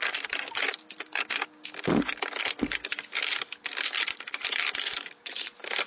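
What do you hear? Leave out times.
Plastic skincare jars and bottles clattering against each other and against clear plastic drawer organizer trays as they are lifted out of a drawer. The sound is a run of quick, irregular clicks and knocks.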